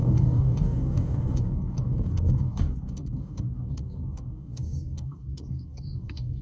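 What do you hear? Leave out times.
Car cabin road noise: low tyre rumble over a broken, potholed asphalt road, with scattered knocks and rattles.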